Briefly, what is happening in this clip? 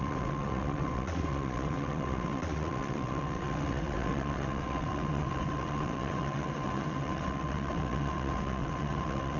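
Clothes dryer running loudly.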